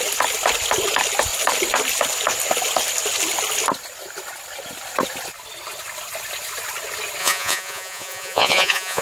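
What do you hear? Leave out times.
Cleaver mincing fish flesh against a metal bowl.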